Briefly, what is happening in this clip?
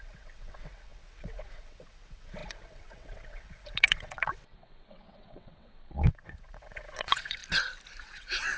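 Muffled underwater sound picked up by a submerged camera: a low water rumble with scattered clicks, knocks and gurgling.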